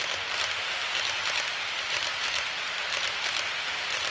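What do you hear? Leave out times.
Tomix N-gauge model of an E231-0 series electric commuter train running along the track: wheels clicking and rattling over the rail joints in a dense, fast patter over a steady hiss of running noise.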